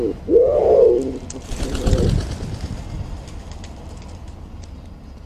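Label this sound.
wood pigeon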